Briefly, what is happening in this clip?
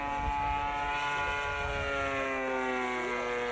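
Engine of a radio-controlled aerobatic model airplane making a fly-by.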